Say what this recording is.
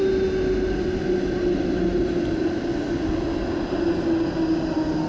Sound effects > Vehicles
A tram slowing by in Tampere, Finland. Recorded with OnePlus Nord 4.
tram, transport, vehicle